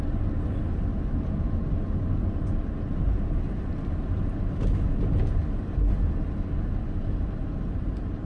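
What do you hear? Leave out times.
Car driving along a winding road, a steady low engine and tyre rumble.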